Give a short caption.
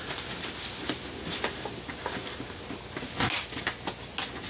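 Hands working with servo tape and dimes: scattered light clicks and taps, with a louder cluster of them late on.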